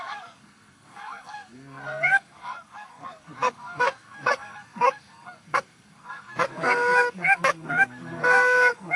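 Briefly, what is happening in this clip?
Canada goose honks and clucks blown on hunters' goose calls, calling to a flock of geese.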